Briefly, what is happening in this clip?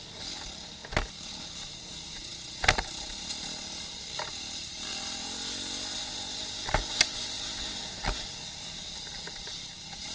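Off-road dirt bike engine running steadily while the bike is ridden along a rough wooded trail. Several sharp knocks break through it.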